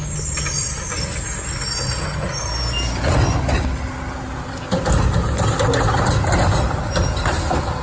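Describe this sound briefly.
Automated side-loader refuse truck's diesel engine running in a steady low rumble.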